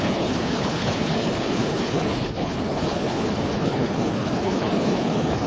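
Large ocean surf breaking and whitewater rushing onto the beach, a steady, dense wash of noise, with wind on the microphone.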